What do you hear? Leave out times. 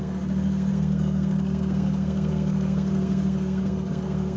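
Fishing boat's engine running steadily.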